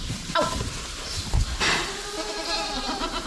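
Alpine goat kids bleating, crying as they still do weeks after being weaned off milk: a short call about half a second in, then one long, steady bleat through the second half.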